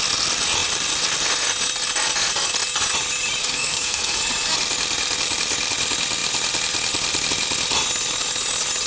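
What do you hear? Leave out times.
Steady hiss with a few faint, even whines underneath.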